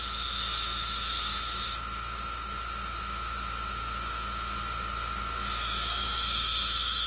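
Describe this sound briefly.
Belt grinder running with a steady whine and hum while a small piece of steel is pressed to the belt in four stretches of hissy grinding.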